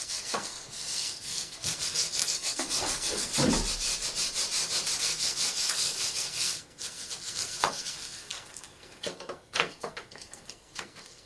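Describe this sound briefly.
A hand trowel scraping rapidly against a stone wall in long runs of quick strokes, with scattered knocks of stone in between.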